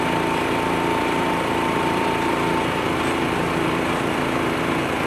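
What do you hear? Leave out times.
A U-Mount leaf blower mounted on a John Deere 1025R compact tractor, running steadily under load as it blows leaves across the grass: one constant, loud engine-and-fan drone.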